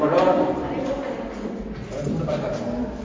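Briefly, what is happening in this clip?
Schoolchildren talking among themselves in overlapping chatter, with a few light knocks of objects being handled.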